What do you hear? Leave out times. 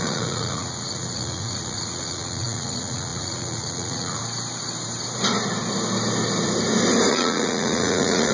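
Savannah monitor hissing defensively.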